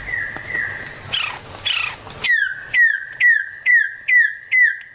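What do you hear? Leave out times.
Steady, loud, high-pitched chorus of rainforest insects.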